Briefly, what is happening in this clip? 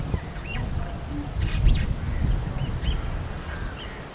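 Outdoor ambience of small birds chirping in many short calls, over an uneven low rumble.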